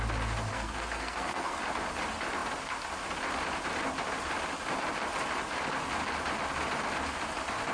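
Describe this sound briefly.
Rain falling on a classic car's roof and rear window, heard from inside the cabin as a steady patter with many small drop ticks.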